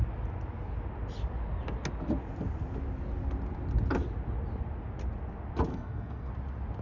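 Rolls-Royce Cullinan's powered tailgate closing at the press of its button: a click, a faint motor hum as it lowers, then knocks as it comes down and latches shut, the loudest about five and a half seconds in.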